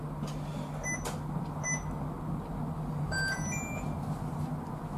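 Induction cooktop's control panel beeping as it is switched on and set: two single beeps under a second apart, then a quick run of three rising tones about three seconds in, over a steady low hum.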